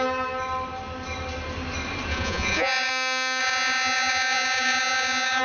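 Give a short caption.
Horn of EMD GP40 diesel locomotive MEC 305 sounding four blasts in the grade-crossing pattern, long, long, short, long, to warn a road crossing. Between and after the blasts the approaching train's rumble grows louder.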